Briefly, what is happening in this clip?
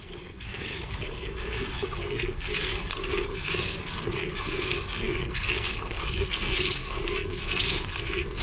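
Hand milking of a cow.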